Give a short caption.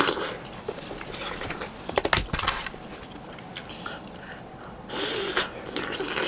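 Close-up eating sounds: fish cake and udon being chewed, with several loud breathy puffs and slurps.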